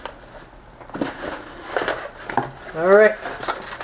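A cardboard subscription box is opened and its contents handled on a table, with a few light knocks and papery rustles. About three seconds in, a man's short voiced 'hmm'-like sound, the loudest moment, sits over the handling noise.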